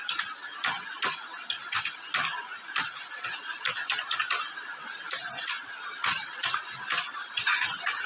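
Typing on a computer keyboard: an irregular run of key clicks, about three a second, over a steady background hiss.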